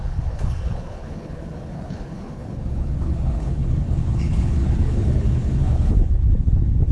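A steady low rumble of air noise in a badminton hall, with a few faint sharp hits of rackets striking a shuttlecock and a short sneaker squeak on the court floor about four and a half seconds in.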